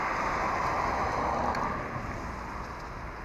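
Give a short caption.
A car passing by.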